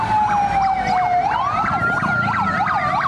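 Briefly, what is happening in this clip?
Fire engine sirens sounding together.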